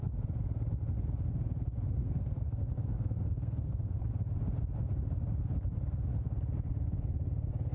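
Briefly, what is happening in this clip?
Motorcycle engine running steadily under way, heard from the rider's seat, with a low, rapid, even pulse.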